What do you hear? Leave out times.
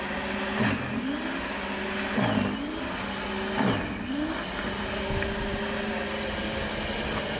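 Stiga corded electric snow thrower's motor running with a steady whine.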